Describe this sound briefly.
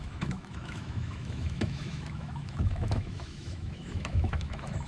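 A kayak being paddled: paddle strokes splashing in the water at an uneven pace, with a few sharp knocks along the way.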